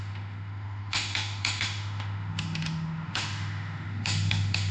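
Click-type torque wrench tightening the connecting-rod bolts of a Mopar big-block: sharp metallic clicks in short clusters, a few a second, over a steady low hum.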